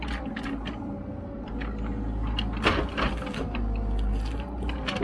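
Small excavator's diesel engine running steadily under hydraulic load as its log grapple grips and drags a heavy log. Over it come repeated clunks and knocks from the grapple and the log scraping, densest about three seconds in. Such clunking is normal for log grapples even when they are greased daily.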